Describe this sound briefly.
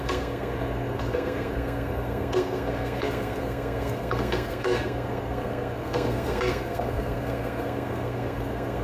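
Kitchen utensils clinking and knocking against a pan and dishes in scattered single strikes.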